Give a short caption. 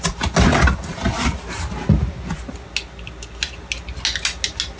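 A cardboard shipping box is opened by hand: packing tape is cut and pulled off, the flaps are pushed open, and crumpled newspaper packing is rummaged. It comes as irregular rips, scrapes and clicks, with a few longer tearing stretches.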